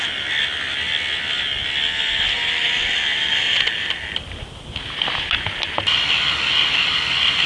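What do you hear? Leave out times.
Electric motor and plastic gear train of a K'NEX four-wheel-drive model truck running with a steady high whir and gears meshing.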